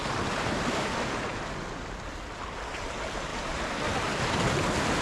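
Sea surf washing against a rocky shoreline, a steady rush that swells and eases with the waves.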